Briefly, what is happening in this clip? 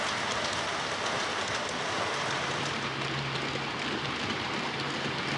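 OO gauge model trains running on the layout track: a steady hissing rush of wheels and motors on the rails.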